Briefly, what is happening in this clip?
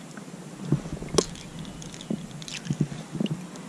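Scattered small clicks, taps and rustles of unhooking a redfish: metal pliers working a lure free of its mouth while the fish hangs in a plastic lip grip.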